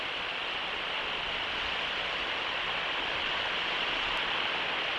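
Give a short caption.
Steady rushing noise of surf and wind picked up by an outdoor nest-cam microphone. It swells gently a few times.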